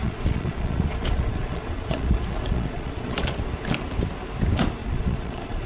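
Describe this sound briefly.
Hard plastic tool case being handled and its metal latch clasps unfastened: scattered plastic knocks and sharp metallic clicks.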